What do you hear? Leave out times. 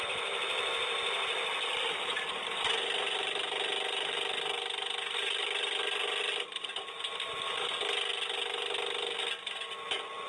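Electric-motor-driven branch chipper running with a steady hum while its blades cut and splinter branches fed in by hand, a dense crackle with a few sharp cracks of wood breaking.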